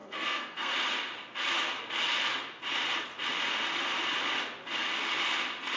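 Countertop electric blender chopping chunks of tomato and cucumber, pulsed in about seven short bursts with brief gaps, then running continuously from about five and a half seconds in.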